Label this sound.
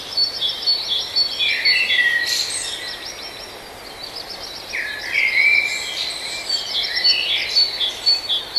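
birds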